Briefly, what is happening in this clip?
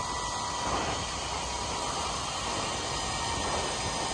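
Zip line trolley's wheels running along the steel cable with a steady high whine that slowly falls in pitch, over the rush of wind on the microphone at speed.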